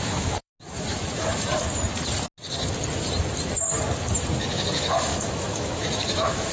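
Goats bleating faintly, a few short calls a second or so apart, the one about halfway through the loudest.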